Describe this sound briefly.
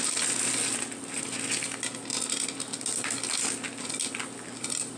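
Hands working a potted plant loose from its planter.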